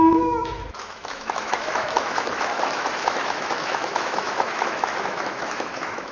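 A sustained horn note that ends under a second in with a short upward slide, followed by a crowd applauding, which rises quickly and then slowly fades.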